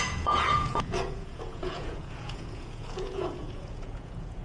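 Hot tadka of ghee, butter, spices and onion tipped from the pan into the cooked dal makhani: a sudden loud sizzle-splash that dies away within about a second. After it come only faint soft squelches from the thick dal.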